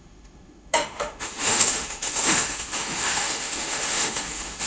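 A click about a second in as a small item is set down, then crinkly rustling of a plastic shopping bag being handled as wrapped plates are pulled out of it.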